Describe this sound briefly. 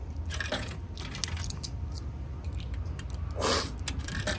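Coins being fed into a drink vending machine's coin slot and handled at its coin return lever, giving many short metallic clinks and clicks spread irregularly through the stretch.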